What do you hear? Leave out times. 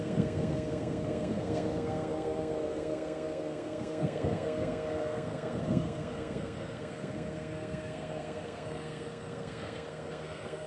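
Krone Big X self-propelled forage harvester running steadily under load as it chops standing corn and blows silage into a truck alongside.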